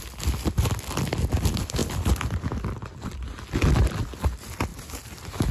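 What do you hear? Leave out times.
A mail package being torn open by hand, its paper and plastic wrapping tearing and crinkling.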